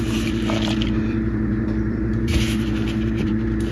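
A steady low electrical hum, with faint soft rustling and a light scrape from shredded cheese being spread by hand over the top of a lasagna in an aluminium foil pan.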